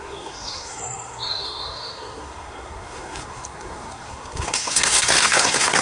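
A stick roof frame collapses about four and a half seconds in: a pile of wooden branches cracking and clattering down onto a brick wall in a rapid run of knocks, after a supporting stick gave way under the weight. Earlier a bird chirps briefly.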